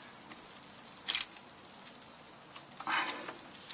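A steady, high, finely pulsing insect trill, like a cricket's. Over it a ratchet on the fuel rail bolts gives a single sharp click about a second in and a short scrape near three seconds.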